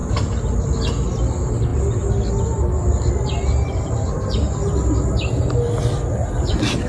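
Outdoor ambience: a steady high-pitched insect drone, with short bird chirps scattered throughout, over a constant low rumble.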